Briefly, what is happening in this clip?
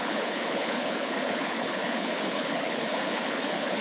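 Steady rush of water from a shallow rocky stream tumbling in small cascades over boulders, even and unbroken with little deep rumble.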